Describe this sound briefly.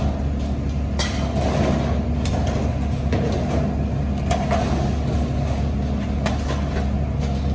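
Metal ladles scraping and clinking against large rice pots and serving platters, with a few sharper knocks, over a steady low hum.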